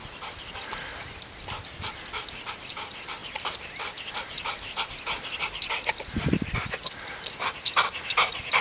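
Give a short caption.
Chocolate Labrador returning over gravel.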